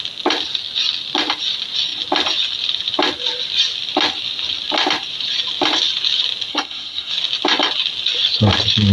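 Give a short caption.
Shallots and ginger sizzling faintly in hot oil in a frying pan.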